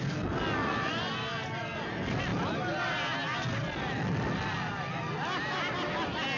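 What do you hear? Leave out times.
A crowd of many people screaming and shouting over one another.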